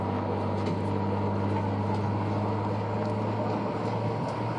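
Hawker Hurricane's Rolls-Royce Merlin V12 engine droning steadily as the fighter flies overhead, holding an even pitch and level.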